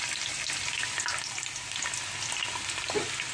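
Chopped onions frying in hot oil in a pot, a steady sizzle with many small crackling pops.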